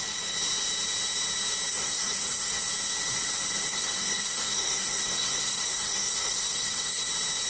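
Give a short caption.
Logik front-loading washing machine on its final high-speed spin: a steady, noisy high-pitched whine over a rushing hum from the spinning drum and motor.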